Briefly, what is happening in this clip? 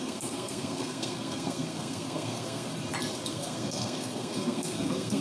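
Steady rain falling, with scattered drop ticks, mixed with the low rumble of a train ride.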